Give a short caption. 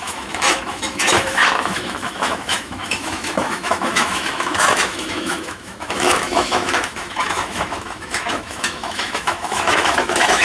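Hands pushing a rubber bicycle tyre and inner tube onto the rim: irregular rubbing, squeaking and rustling of rubber, with small knocks of the wheel.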